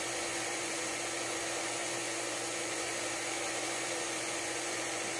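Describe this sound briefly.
Small hose-fed rotary polisher running steadily with its pad on a car door handle, polishing out fingernail scratches in the paint: an unbroken steady hum with a strong hiss.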